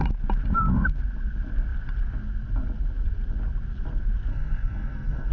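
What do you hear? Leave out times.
Wind buffeting a camera mounted high on a sailboat's mast, a steady low rumble.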